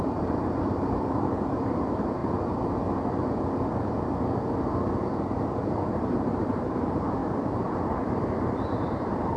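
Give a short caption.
Downtown city ambience: a steady low rumble of distant traffic, even throughout, with no single sound standing out.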